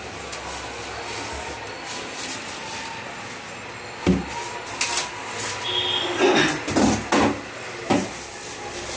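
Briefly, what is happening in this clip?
Packaging being handled as a loudspeaker is unpacked: styrofoam end cap and plastic bag knocked and rubbed.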